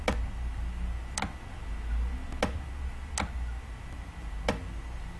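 Five sharp clicks about a second apart from the input device used to draw digits on screen, one pair for each zero drawn, over a steady low hum.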